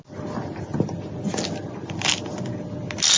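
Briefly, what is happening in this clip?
Steel balls clinking and rolling as they are loaded into the wooden channel of a homemade slingshot rifle, amid scattered clicks and knocks of bar clamps and wood being handled. The sound is a string of separate sharp clicks.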